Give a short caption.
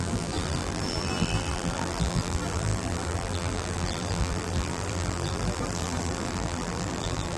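Low steady rumble of distant electric trains creeping along depot sidings, easing off slowly, with scattered short high chirps over it.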